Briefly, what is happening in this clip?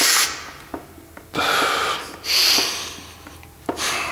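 A person breathing heavily.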